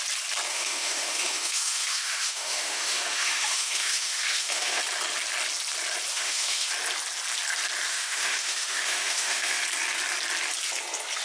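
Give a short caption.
Water gushing steadily from pipe spouts and splashing onto stone paving, and into and through a bamboo basket of mushrooms being rinsed under the stream.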